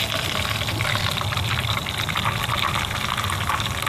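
Hot coffee poured in a steady stream from a Jetboil cup into a titanium mug pot, splashing and trickling into the liquid already in the pot. The grounds have been settled with cold water, so the stream runs clear of grinds.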